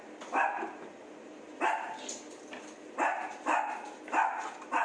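A dog barking repeatedly, about six short barks at irregular intervals.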